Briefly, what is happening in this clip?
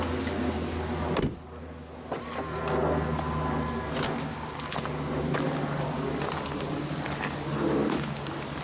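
A car running with a steady low engine hum and scattered clicks and knocks.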